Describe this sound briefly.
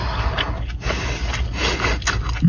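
A person chewing a gyro sandwich close to the microphone: irregular small wet smacks and crunches over a steady low hum.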